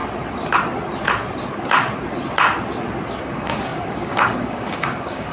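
Kitchen knife chopping green chillies on a wooden cutting board: a slow, even series of sharp knocks, about one every two-thirds of a second, the first five loudest and the later ones softer.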